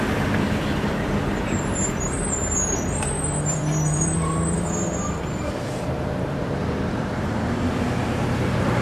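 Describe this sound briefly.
Road traffic with heavy trucks passing, over a low, steady diesel engine rumble.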